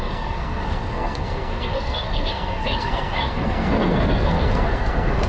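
JR 223 series 1000-subseries electric train running, heard from inside the passenger car: a steady low rumble of wheels on rail with a thin steady whine that fades out a little past halfway, after which the rumble grows louder for the last two seconds.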